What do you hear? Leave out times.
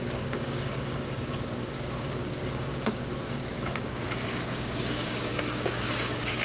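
Saltwater aquarium's water circulation running steadily: trickling, pouring water over a low, steady pump hum. A few sharp clicks stand out.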